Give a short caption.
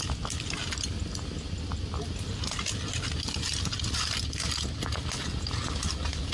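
Open wood fire crackling, with scattered sharp pops and snaps.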